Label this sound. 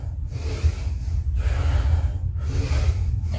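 breathing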